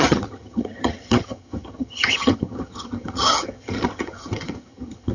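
Advent calendar compartments and small fidget toys being handled: scattered light taps, clicks and rustles, with one sharper click about a third of half a second in.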